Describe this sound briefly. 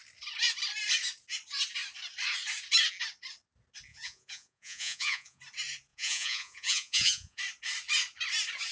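A flock of wild parakeets giving harsh, screeching squawks.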